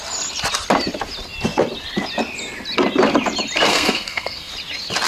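Hard plastic knocks and clatters as the grass collection bag of a Makita cordless lawn mower is handled and lifted onto the mower, several sharp hits a second or so apart. Birds chirp in the background.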